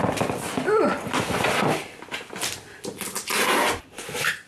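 Packing tape being pulled and torn off a cardboard box by hand, heard as a series of short rips and scrapes, the loudest nearly four seconds in.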